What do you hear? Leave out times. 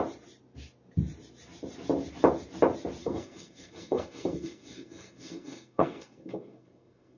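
Wooden rolling pin working thin dough on a wooden board: runs of rubbing strokes with sharp knocks of wood on wood, broken by short pauses.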